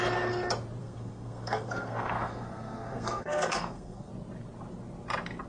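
Datacard SD360 ID card printer printing and ejecting a sample plastic card. A steady whine lasts about the first second, then a series of short mechanical clicks and whirs sounds as the card moves through and out of the printer.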